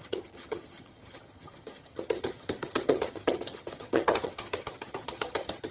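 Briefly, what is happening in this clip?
Badger-hair shaving brush working lather on a face.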